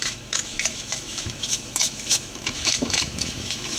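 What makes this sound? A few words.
knife on shell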